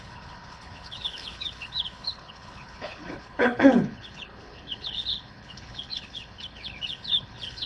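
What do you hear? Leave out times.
A brooder of day-old broiler chicks peeping continuously, a dense stream of short, high, falling peeps from many birds at once.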